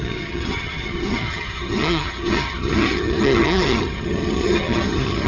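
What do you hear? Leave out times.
Dirt bike engine running as the bike rides a dirt trail, its pitch rising and falling with the throttle.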